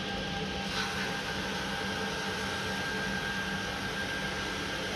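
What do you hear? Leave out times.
Drum sander running steadily, its motors and sanding drum giving a constant hum with a few steady whining tones.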